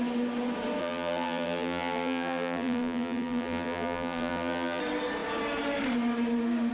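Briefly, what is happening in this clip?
IndyCar race cars' twin-turbocharged 2.2-litre V6 engines running hard through the road course, one after another, with no break.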